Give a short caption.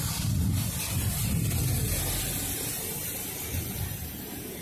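Tyres hissing on a wet road as a car passes.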